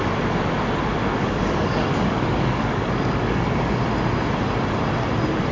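Steady rumble of a train on the line through the station, even and unbroken, with no horn or distinct clanks.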